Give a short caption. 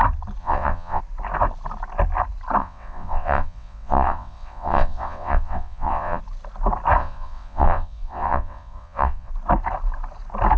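Paddle strokes and water splashing around an inflatable stand-up paddleboard.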